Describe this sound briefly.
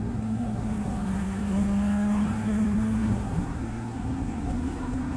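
Inside the cabin of a BMW E46 SpecE46 race car at racing speed: the straight-six engine runs hard at high revs.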